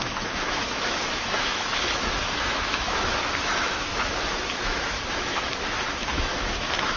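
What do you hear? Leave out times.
Mountain bike tyres rolling over a loose gravel road: a steady gritty noise full of small clicks from stones.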